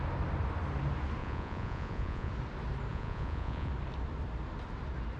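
Steady outdoor city noise: a continuous low rumble of road traffic with a constant background hiss.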